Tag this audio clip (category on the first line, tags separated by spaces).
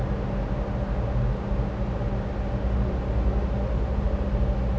Soundscapes > Other
atmospheric ambient noise tube